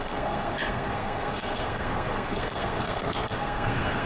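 Crisp fried namak para pieces clicking faintly against each other and a plastic bowl as a handful is set down into it: a few scattered light clicks, the loudest cluster a little after three seconds in.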